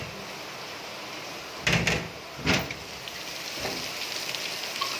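A metal double door being unbolted and swung open: a few metal clanks and scrapes, the loudest about two seconds in. Steady heavy rain hisses in the background.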